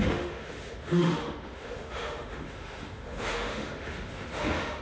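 Thumps of hands and feet landing on a rubber gym mat during a one-pump burpee and jogging in place, with heavy breathing; the clearest thumps come about two-thirds of half a second in, about a second and a half later, and at the very end.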